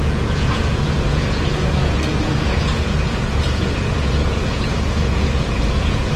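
Steady low rumbling background noise, even in level throughout, with a few faint clicks.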